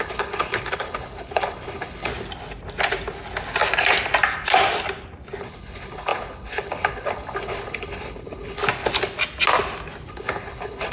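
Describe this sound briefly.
Hands working a braided wiring loom and its plastic connectors into a tight space around a motorcycle's battery and fuse box: irregular rustling and scraping with small plastic clicks, in bursts with short pauses.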